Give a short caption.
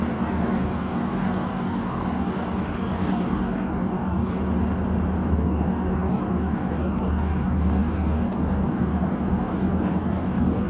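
Steady low rumble of a train approaching slowly through the rail yard, gradually growing louder.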